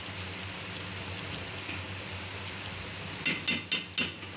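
Vermicelli frying in a steel kadai with a steady sizzle. About three and a half seconds in, a metal spatula knocks against the pan four times in quick succession as it is stirred.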